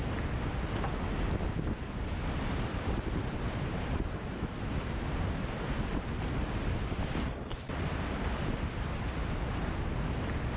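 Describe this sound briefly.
Whitewater rapid on a boulder-strewn river: a loud, steady rush of churning water.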